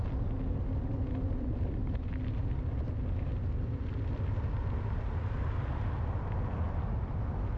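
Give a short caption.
Steady low rumble of wind on the microphone with road noise while riding along a highway shoulder. Vehicles pass on the road.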